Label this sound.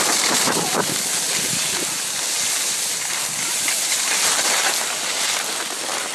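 skis on snow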